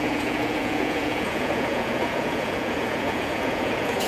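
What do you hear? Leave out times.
Big centre lathe running with a large steel tube turning in its chuck: a steady mechanical drone.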